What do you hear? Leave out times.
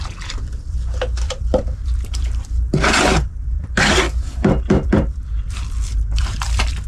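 Water and wet straw-and-mud plaster being worked by hand: irregular drips, splashes and wet slaps over a steady low hum.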